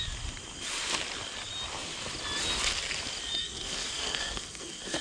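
Outdoor ambience: short high chirps repeating throughout, a few rustling brushes, and wind rumbling on the microphone.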